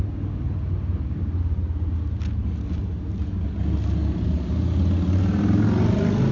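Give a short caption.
Street traffic under a steady low rumble; a motor vehicle passes.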